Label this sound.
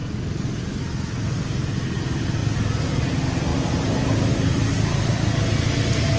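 background noise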